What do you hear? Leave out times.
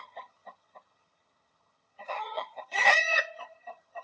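Chickens clucking and squawking in bursts.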